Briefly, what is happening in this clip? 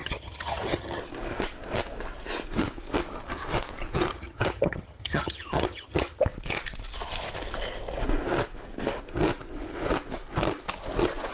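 Shaved ice coated in passion fruit pulp being bitten and chewed, a fast, dense run of crisp, close-miked crunches.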